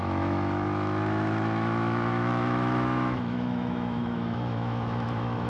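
Rusi Classic 250 motorcycle engine, with an aftermarket bullet exhaust, revving up under open throttle for about three seconds, then dropping sharply to a lower steady note when the throttle is let go. It demonstrates a twist-grip that is too slow to spring back on its own.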